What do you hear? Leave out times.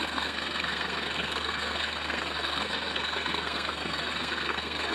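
Truck-mounted borewell drilling rig running steadily, its engine and air compressor driving a gush of water and spray up out of the newly struck bore.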